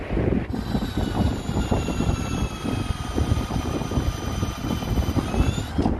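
Cordless drill motor whining at a steady speed for about five seconds, rising slightly just before it stops, over a rough low rumble.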